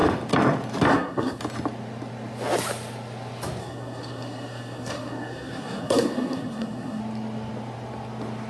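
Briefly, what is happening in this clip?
A 3/4-inch steel bar knocking against a wooden workbench top as it is handled and set down.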